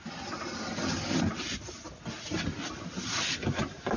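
Packing tape on a cardboard box being slit along its seam, a rasping scrape ending in a sharp snap about one and a half seconds in, followed by the cardboard flaps being pulled open with rustling and light knocks.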